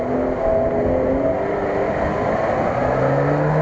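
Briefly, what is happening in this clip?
Lada Niva 4x4's engine revving as it wades through shallow water and mud, its pitch rising and falling with the throttle, over a rough wash of churned water.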